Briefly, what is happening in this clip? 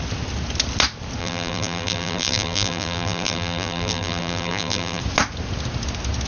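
Wood fire in a fireplace crackling: a low steady rumble with scattered small ticks and three loud, sharp pops.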